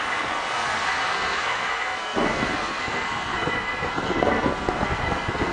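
Dutch railway level-crossing warning bells ringing steadily while the barriers are down. From about two seconds in, irregular gusts of wind buffet the microphone.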